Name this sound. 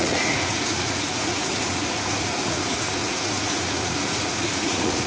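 background noise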